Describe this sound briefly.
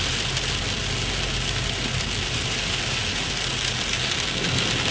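Torrential rain falling on a moving car's roof and windscreen, heard from inside the cabin as a steady, even rush, with the car's low engine and road rumble underneath.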